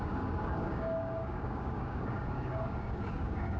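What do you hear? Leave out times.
Old electric vicinal tram running on its track: a steady motor hum and wheel-on-rail rumble with scattered clicks.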